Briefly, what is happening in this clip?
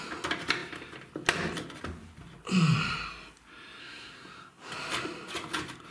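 Water trickling and splashing from the open drain-filter housing of a Hotpoint-Ariston washing machine, with short plastic clicks and knocks as the loosened filter cap is wiggled and pulled at.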